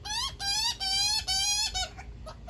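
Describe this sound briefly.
Juvenile Australian magpie begging for food.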